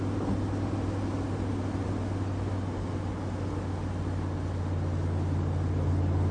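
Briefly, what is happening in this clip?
Backdraft RT3 roadster's 427R crate V8 running steadily while driving.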